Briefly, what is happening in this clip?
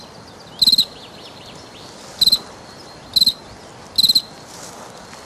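Cricket chirping.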